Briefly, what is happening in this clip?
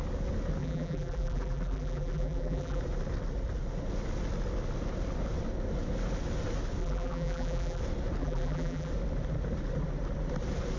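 A steady rush of wind on the microphone, with tyre rumble, from a Brompton folding bicycle coasting fast down an asphalt road. A steady low hum runs through it.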